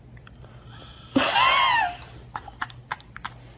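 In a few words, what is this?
dog licking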